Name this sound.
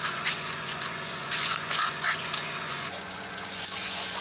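running water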